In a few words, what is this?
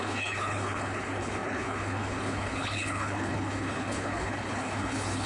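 cat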